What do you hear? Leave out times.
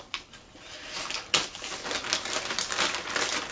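Packaging being handled: irregular crinkling, rustling and small clicks.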